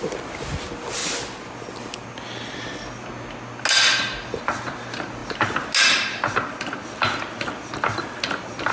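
Metal clanks and clicks from an aluminum hydraulic motorcycle lift jack being worked: a quiet start, two sharp clanks about halfway through, then lighter clicks about two a second as the handle is pumped and the lift platform begins to rise.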